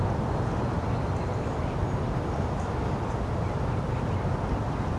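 Steady outdoor background noise with a few faint, short, high chirps.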